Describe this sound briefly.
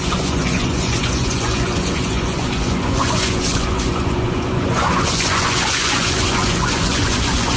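Water sloshing and splashing in a plastic tub as a Siberian husky shifts about and paws at the water, with several louder splashes over a steady trickling background.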